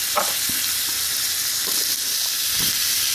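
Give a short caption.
Stir-fry sizzling in a miniature aluminium wok over a gas flame, a steady high hiss, with a small wooden spatula clicking and scraping against the pan as the food is stirred.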